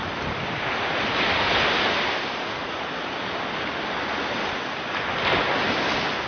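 Sea waves washing and surging with some wind, rising into louder rushes twice, about a second in and again near the end.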